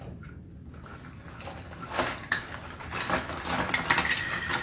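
Plastic toy play food and dishes clattering onto a wooden tabletop as they are tipped out of a nylon drawstring bag. The clatter starts about two seconds in and is loudest near the end.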